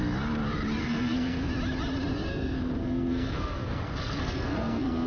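Dirt bikes racing on a motocross track: an engine's pitch rising and falling over steady wind and tyre noise.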